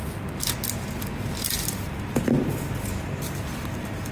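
Scissors snipping through a rhinestone transfer sheet: a few short, sharp snips, then a single dull thump about halfway through.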